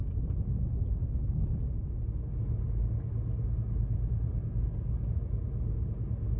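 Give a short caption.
Semi truck's diesel engine and road noise heard from inside the cab: a steady low drone while driving on the icy highway.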